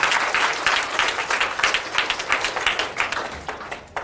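Audience applauding: many hands clapping at once, fading out near the end.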